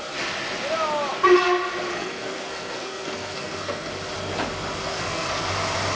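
Škoda class 498.1 'Albatros' three-cylinder express steam locomotive standing with steam hissing steadily. A brief loud sound comes about a second in, and a low rumble joins the hiss in the second half.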